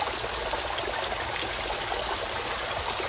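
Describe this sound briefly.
Water pouring and dripping down through tree roots and splashing into muddy standing water: a steady rush of running, splashing water.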